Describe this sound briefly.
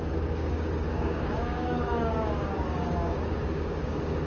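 Box fan running steadily at speed, with a low motor hum, blowing air into a large plastic-sheeting inflatable as it fills, the plastic rustling.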